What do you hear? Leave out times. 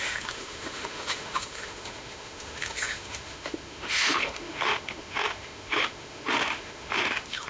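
Mouthfuls of sour Pop Rocks popping candy crackling and crunching as they are chewed.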